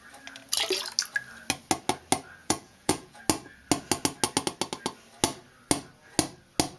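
Plastic popcorn seasoning container shaken and tapped upside down over a toilet bowl, knocking clumps of damp seasoning into the water: a short rush about half a second in, then a string of sharp taps and plops, a few a second, that stop just before the end.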